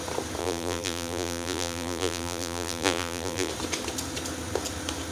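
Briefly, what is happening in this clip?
A spoon stirring cocoa powder into soft cream in a plastic bowl, with irregular light clicks and scrapes of the spoon against the bowl over a steady low hum.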